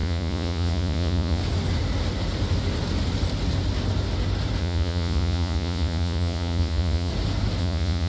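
John Deere CH570 sugarcane harvester working in cane, mixed with the tractor hauling the infield wagon alongside: a loud, steady machinery rush over a low engine hum that does not let up.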